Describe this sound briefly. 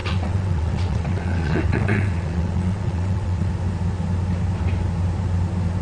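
A steady low hum.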